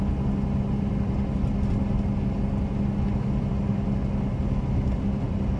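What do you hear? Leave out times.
Cummins 5.9-litre 12-valve straight-six turbo-diesel of a 1993 Dodge Ram 250 pulling the truck at a steady cruise, heard from inside the cab with road rumble. The engine note holds at an even pitch, with no shift or rev change.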